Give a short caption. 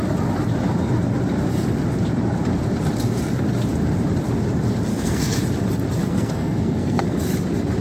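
Escalator running: a steady low mechanical hum and rumble, with a few faint clicks now and then.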